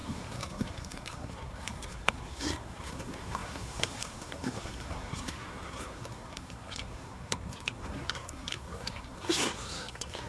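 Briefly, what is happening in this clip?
People eating spicy braised seafood with chopsticks: chewing and slurping, with many short clicks and taps of chopsticks and shells against ceramic bowls and a metal tray.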